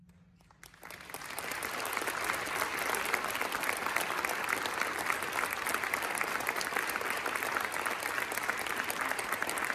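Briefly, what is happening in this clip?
The last chord of a concert band dies away.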